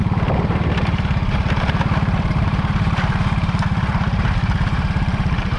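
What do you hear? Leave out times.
Motorcycle engine running steadily while being ridden.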